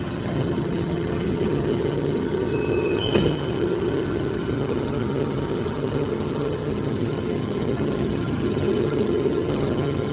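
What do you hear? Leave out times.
Hydraulic scrap metal baler's electric motor and hydraulic pump running with a steady hum.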